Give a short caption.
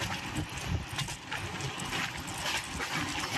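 Running noise of a passenger train heard from its open door.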